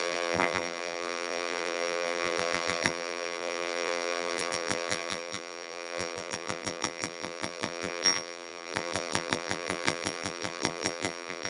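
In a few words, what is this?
hammer on anvil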